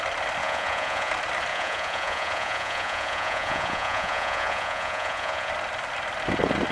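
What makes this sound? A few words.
tractor engine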